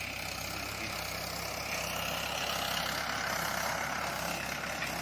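Farm tractor's diesel engine running steadily as it tows a loaded trailer past, growing a little louder toward the middle and easing off near the end.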